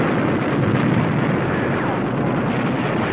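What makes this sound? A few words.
noise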